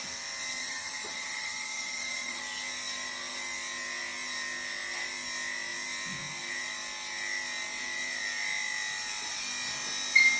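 Electric pet grooming clippers running with a steady high hum as they shave a bichon frise's coat, then switched off right at the end.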